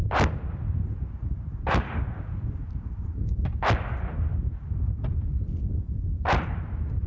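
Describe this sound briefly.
Live-fire gunfire and explosions across a firing range.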